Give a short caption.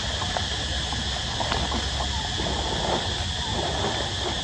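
Steady chorus of insects droning without pause.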